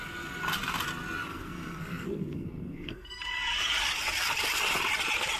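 Small electric RC car motor and gears whining while the tyres crunch over loose gravel, with a few sharp clicks of stones. A short drop about two and a half seconds in gives way to a louder stretch of hissing and crackling gravel.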